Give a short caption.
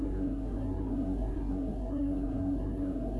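A steady background hum with a constant tone, unchanging throughout.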